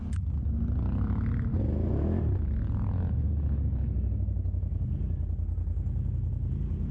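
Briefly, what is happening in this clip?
ATV engine running at low revs as the quad crawls up a snowy trail.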